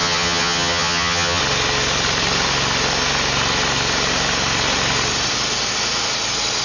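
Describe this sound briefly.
Portable bandsaw mill's engine running steadily with the band blade finishing a cut through a white oak log.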